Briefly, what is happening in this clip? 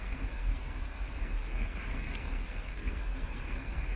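Water rushing and splashing along the hull of a Hobie Mirage Outback sailing kayak under way, with a steady low rumble of wind buffeting the microphone.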